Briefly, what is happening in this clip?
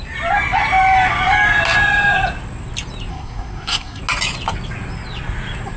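Roosters crowing several times.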